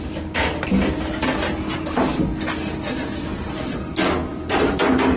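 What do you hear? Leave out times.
Gas grill grates being scraped with a grill brush or scraper to clean off loose residue from the heated grill. A few scattered knocks and scrapes come first.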